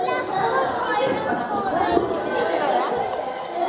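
Overlapping chatter of young children and adults, several voices talking at once at a party table.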